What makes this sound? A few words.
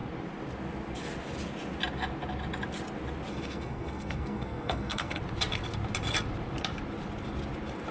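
ratchet wrench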